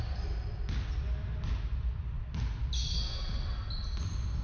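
Basketball being dribbled on a sports-hall floor, a few sharp bounces about a second apart, then sneaker squeaks from about three seconds in, over a steady low rumble in the large hall.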